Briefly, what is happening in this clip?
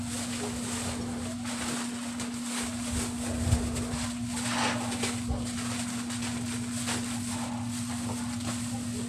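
Plastic grocery bags rustling and crinkling as items are packed into them by hand.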